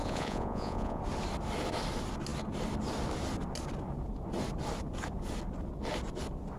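Denim rustling and scraping as it is handled and positioned at a Union Special 35800 chainstitch sewing machine, with scattered clicks, one sharp about two seconds in, over a steady low hum.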